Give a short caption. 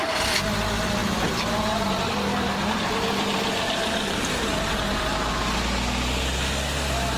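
A DFSK mini truck's small engine running and pulling away, its pitch rising and falling as it moves off through the gears.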